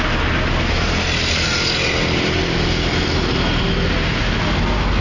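Hot oil sizzling in a large wok as battered champedak and durian pieces deep-fry. The hiss swells about two seconds in, over a steady low rumble.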